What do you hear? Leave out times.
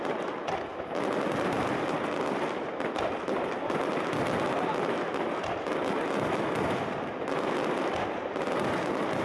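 A fireworks display firing continuously: dense crackling and popping, packed close together without a break.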